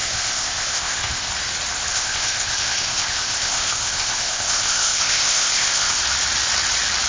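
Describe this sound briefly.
Food sizzling steadily on a Blackstone flat-top griddle.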